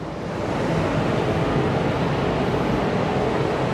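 Spray booth ventilation running: a steady rush of moving air.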